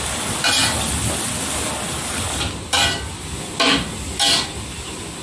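Metal spatula stirring water spinach in a wok, knocking against the pan four times, over a steady sizzle that fades about halfway through.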